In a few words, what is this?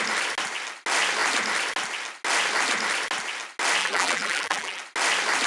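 applause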